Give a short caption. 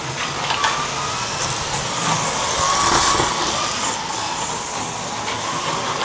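Two 1/32-scale slot-car race trucks running on the track: small electric motors whining, the pitch rising and falling as they speed up and brake, over the hiss of guide braids and tyres on the track surface.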